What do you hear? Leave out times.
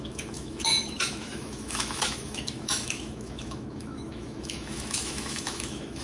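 Chopsticks clicking and scraping against a ceramic bowl as food is picked up, with scattered sharp clicks and some chewing, over a steady low hum.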